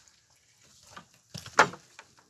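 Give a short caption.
Water splashing and spattering over a fishing net, with irregular sharp knocks and clatter as the net is handled on the boat's deck.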